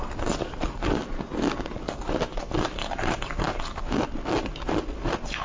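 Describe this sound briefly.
Thin slabs of ice coated in matcha powder being bitten and chewed close to the microphone: a dense, steady run of sharp crunches and crackles.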